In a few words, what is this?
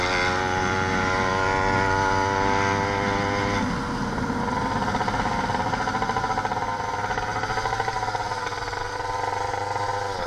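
two-stroke engine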